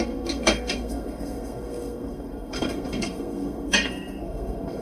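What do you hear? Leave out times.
Irregular metal clinks and knocks as the cast-iron frame and steel rods of an old washing mangle are handled and taken apart by hand.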